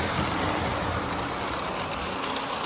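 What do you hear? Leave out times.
Lionel O-gauge toy train with a Spirit of 76 diesel locomotive and caboose running around a loop of track: a steady rolling rumble of wheels on the rails with motor hum. It swells and fades as the train comes nearer and goes away.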